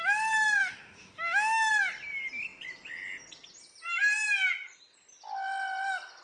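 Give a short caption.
Indian peacock (male Indian peafowl) calling over and over.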